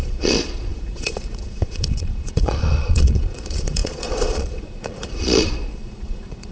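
Footsteps and brush crunching as a person walks through dry scrub, with soft breaths every second or two, scattered sharp clicks, and a low wind rumble on the microphone.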